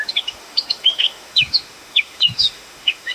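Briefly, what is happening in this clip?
Mackinnon's shrike calling: a run of short, high chirps and whistled notes, with harsher scratchy clusters of notes now and then.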